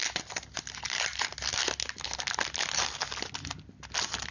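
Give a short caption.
Foil wrapper of a Yu-Gi-Oh! booster pack being crinkled and torn open by hand.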